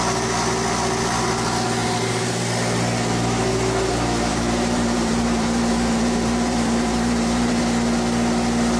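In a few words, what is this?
air compressor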